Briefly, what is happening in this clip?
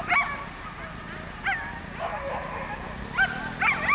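Sighthounds yelping and barking: clusters of short, high calls in quick runs.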